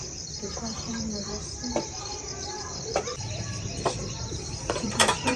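Crickets chirping in a continuous, evenly pulsing high trill. Over it come several light clinks of a wooden spatula and dishes.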